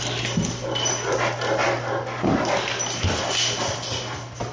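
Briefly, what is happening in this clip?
A Great Dane running loose through a house.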